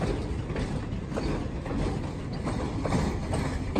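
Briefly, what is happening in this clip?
Loaded freight flatcars rolling past close by: a steady low rumble of steel wheels on the rails, with frequent clicks and clacks from the wheels.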